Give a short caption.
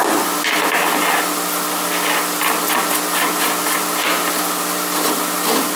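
Light metal clicks and clinks of steel spacer washers and the beam trolley's side plate being handled during assembly.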